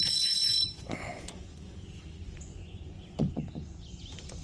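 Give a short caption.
Scattered knocks and clicks of a fishing rod and a fish being handled in a plastic kayak.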